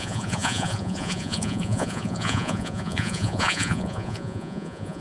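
Paddling a small outrigger canoe: steady water lapping and paddle strokes, with two short knocks, about halfway and about two-thirds of the way through, the second louder.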